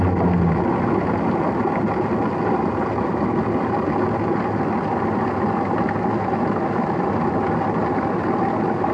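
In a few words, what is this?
rain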